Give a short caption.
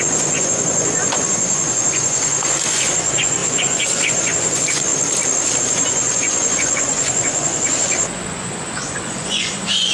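Steady high-pitched insect drone, like crickets or cicadas.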